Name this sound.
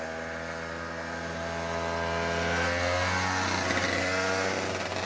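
kart engine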